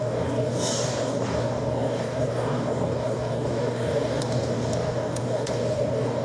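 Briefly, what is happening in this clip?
Steady low hum with a faint hiss, unchanging throughout.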